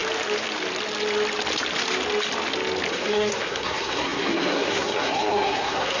L'Aquila, Santa Maria Paganica - 2017-06-08 07-Pzza S.Maria Paganica